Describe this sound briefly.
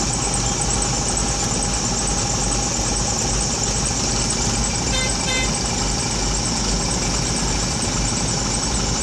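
Road traffic in a slow jam, with a vehicle engine idling steadily.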